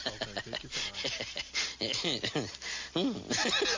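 People's voices, with many short sharp clicks throughout.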